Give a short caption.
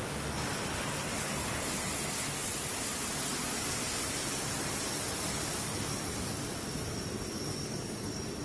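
Several C-130 Hercules turboprop transports taxiing past: a steady propeller drone with a high-pitched turbine whine.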